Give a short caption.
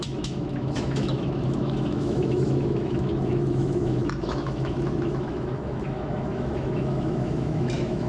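Steady rushing noise of a restaurant wok station's gas burner and exhaust, with scattered clinks of a metal ladle and strainer against the wok.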